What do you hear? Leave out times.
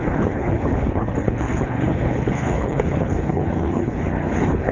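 Wind buffeting the microphone over a steady low road rumble.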